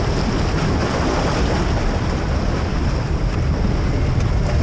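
Steady wind noise on the microphone, with small waves washing against the rocks of the shoreline.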